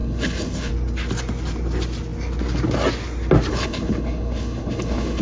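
Gloved hands handling a pair of leather sneakers over a cardboard shoebox: faint rubbing and rustling, with one sharp knock about three and a half seconds in.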